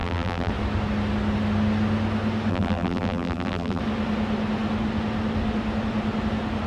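Steady outdoor rushing noise of wind and surf with a low, steady engine hum underneath. The deeper part of the hum fades early and a higher hum carries on.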